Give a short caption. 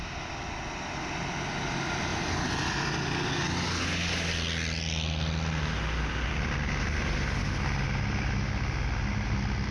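Diesel engines of heavily loaded trucks climbing the grade.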